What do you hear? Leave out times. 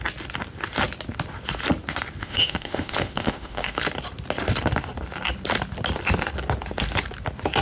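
Soft purple clay being pulled and peeled out of a thin clear plastic blister tray: the plastic crinkles and crackles and the clay tears away.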